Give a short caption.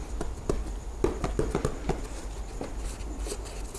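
Hands pressing and rubbing a rubber pad against an electric unicycle's hard plastic shell.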